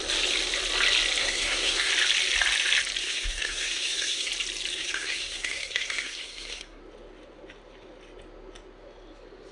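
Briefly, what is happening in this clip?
Breaded chicken cutlets deep-frying in hot oil in a stainless steel pan.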